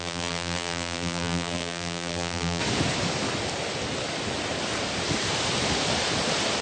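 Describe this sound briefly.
Wind-driven waves breaking steadily on a rocky lakeshore.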